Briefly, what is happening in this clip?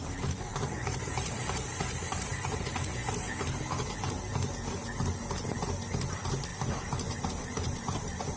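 KitchenAid stand mixer motor running steadily while its hook kneads bread dough in the steel bowl, with many small knocks running through the hum.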